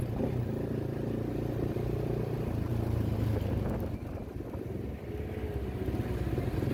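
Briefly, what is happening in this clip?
CFMOTO 300SR's single-cylinder engine running under way.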